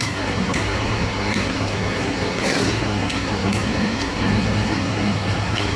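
Eating sounds: sharp, faint clicks every second or so from chopsticks and mouth, over a steady low hum, with one short, louder rush of noise about two and a half seconds in.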